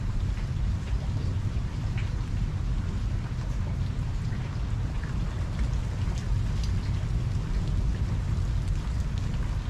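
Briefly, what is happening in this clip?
Steady rain falling on the street, lawn and porch during a thunderstorm.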